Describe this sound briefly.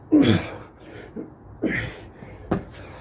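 A man breathing hard and gasping, winded from burpees and jump squats, with a few loud exhales.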